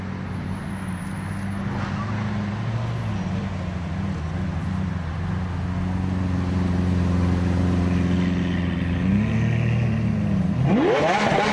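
Lamborghini Aventador SV's V12 running steadily at low speed as it rolls by. About three quarters of the way through, the Novitec-tuned McLaren 720S's twin-turbo V8 revs hard and accelerates away, its pitch sweeping up sharply, with a loud crackle.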